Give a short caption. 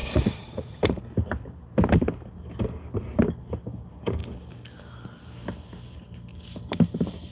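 Handling noise from the camera being picked up and repositioned: an irregular run of knocks, taps and rubbing close to the microphone.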